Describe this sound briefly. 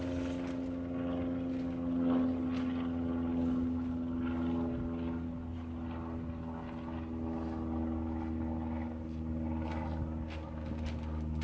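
An engine running steadily at a constant speed.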